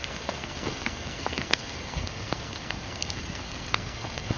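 Rain in woodland: drops tapping irregularly on wet leaves over a soft, steady hiss.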